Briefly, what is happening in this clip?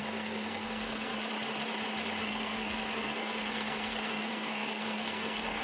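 Singer M1000 mini sewing machine running at its single fixed speed, sewing a zigzag stitch through cotton fabric.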